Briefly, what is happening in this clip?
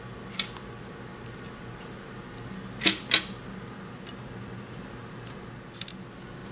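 Small metal clicks and taps as Allen head screws are set into the metal plate of a Hydra-Cell pump and turned in by hand.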